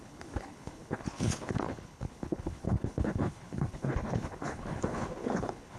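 Irregular soft taps and scuffing rustles, several a second, uneven in loudness.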